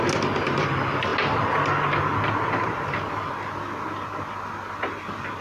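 Light, irregular clicks and taps of a tablet being handled, its plastic edge and side buttons pressed under a thumb, over a faint steady tone.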